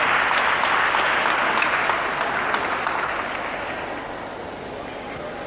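Audience applauding, a dense patter of hand claps that dies away over the last two seconds.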